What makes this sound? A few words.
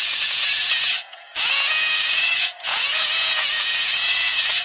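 electric drill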